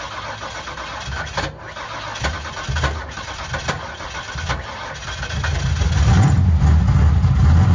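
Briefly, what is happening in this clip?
Fox-body Mustang's starter cranking the engine in three tries with short pauses between.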